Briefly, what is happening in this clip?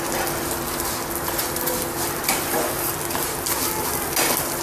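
A spatula stirring and turning vermicelli as it roasts in ghee in a frying pan: a soft, steady sizzle with a few sharp clicks of the spatula against the pan.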